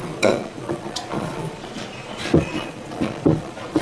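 A few faint, scattered knocks and taps, about four in all and irregularly spaced, the first and sharpest about half a second in.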